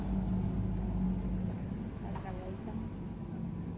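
A motor vehicle on a city street: a low engine rumble that fades away after about two seconds, with a voice briefly in the background.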